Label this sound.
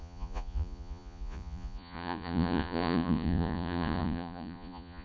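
fish splashing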